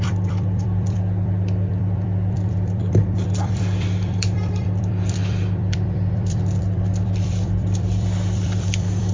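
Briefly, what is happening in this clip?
Small metal parts and tools being handled at a repair bench: a few sharp clicks and light scraping as pieces are set down on a mat, over a steady low hum.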